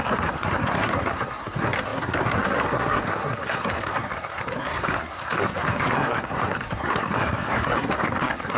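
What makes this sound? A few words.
vehicle wind noise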